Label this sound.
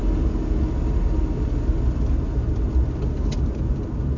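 car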